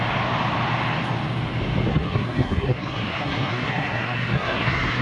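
Boeing 737-800's CFM56-7B jet engines running as the airliner taxis past, a steady rushing hiss.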